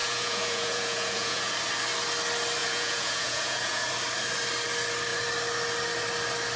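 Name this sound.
hammer drill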